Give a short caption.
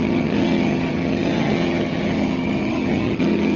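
Snow bike engine running steadily at cruising speed.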